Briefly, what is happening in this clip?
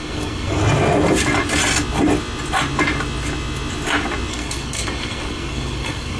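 Things being moved on a jeweler's bench as a honeycomb soldering board is set in place.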